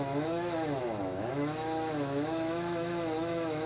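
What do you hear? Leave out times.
A small engine running steadily, its pitch dipping and recovering several times as if briefly loaded.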